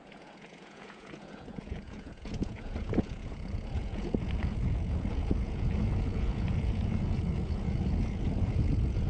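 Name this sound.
mountain bike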